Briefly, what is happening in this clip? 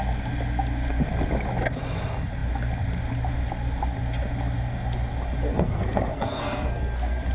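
Underwater sound picked up by a diver's camera.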